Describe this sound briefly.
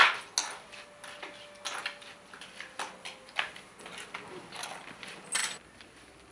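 A metal door being handled: scattered sharp knocks and clanks at irregular spacing.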